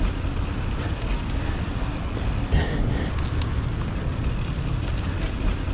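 Steady low rumble of outdoor street ambience with wind on the microphone, and a short clack about two and a half seconds in.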